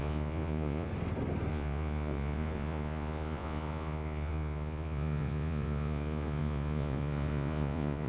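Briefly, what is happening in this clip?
Bajaj Dominar 400's single-cylinder engine running at steady city cruising speed, heard from the rider's seat together with rushing wind on the microphone.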